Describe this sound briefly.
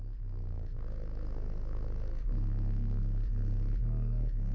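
Car-audio system of eight Otis Designs 15-inch subwoofers on four SounDigital 8K amplifiers playing a bass-heavy demo track loudly, heard from inside the van's cabin.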